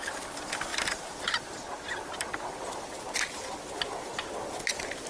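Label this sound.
outdoor ambience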